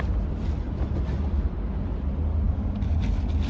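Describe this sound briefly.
Plastic courier parcel bag crinkling and rustling in several bursts as it is handled.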